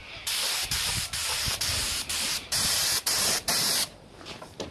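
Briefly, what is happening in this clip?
Compressed-air touch-up spray gun hissing as it sprays thin etch primer.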